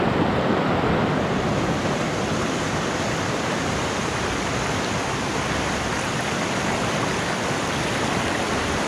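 Fast-flowing mountain river running high over rocky rapids, a steady, even rush of white water.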